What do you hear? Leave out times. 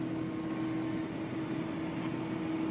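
Tractor and Kinze grain cart unloading corn through the cart's auger, heard from inside the tractor cab: a steady running drone with one strong constant hum. A few faint clicks are heard along the way.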